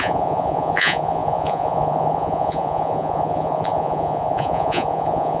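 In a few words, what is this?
lipstick cap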